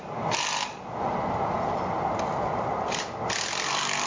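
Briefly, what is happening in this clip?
Hand-tool work on a wooden gate.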